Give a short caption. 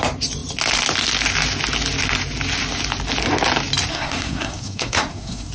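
Dyed gym chalk crushed and crumbled in bare hands: a steady dry crumbling with frequent, irregular sharp crunches as chunks break apart.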